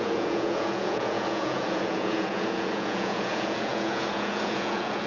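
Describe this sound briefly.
A pack of IMCA stock cars racing together on a dirt oval, their engines running at speed in a loud, steady, layered din.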